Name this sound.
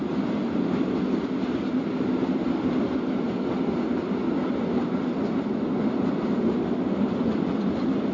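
freight train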